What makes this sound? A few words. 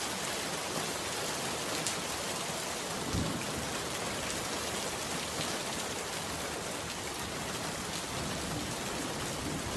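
rain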